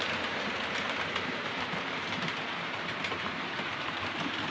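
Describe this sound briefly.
Steady rail noise of a running train, wheels clattering over the track.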